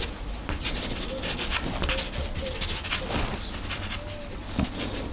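Unison soft pastel stick scumbled across paper painted with acrylic inks: faint, repeated scratchy rubbing strokes.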